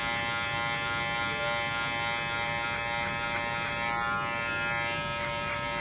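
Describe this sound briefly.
Electric hair clipper buzzing steadily as it cuts short hair, its tone shifting slightly a couple of times.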